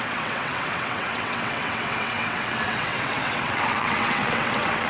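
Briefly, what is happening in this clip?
Steady heavy rain falling on the platform and tracks, with a single-car diesel railcar of the Regio-Shuttle type running past.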